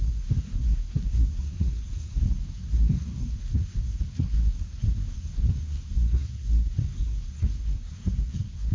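Soundtrack of a low, heartbeat-like throbbing pulse, about one and a half beats a second, over a steady deep hum. Near the end a sharp hit comes in.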